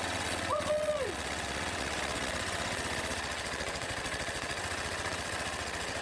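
The four-stroke engine of a Bashan 250 ATV idling steadily, running okay.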